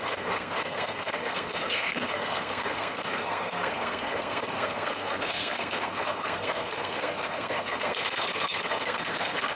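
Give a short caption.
Pin-lever escapement of a 1906 Western Clock Company alarm clock ticking rapidly and evenly as the movement runs. Light metal clicks from parts and tweezers being handled.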